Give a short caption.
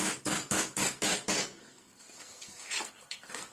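Ball-peen hammer striking a steel steering knuckle in sharp metallic blows.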